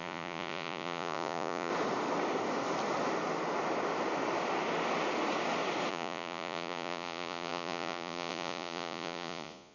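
Steady rush of ocean surf and wind on the microphone. It drops out for about a second near the end, at a break in the recording, then resumes.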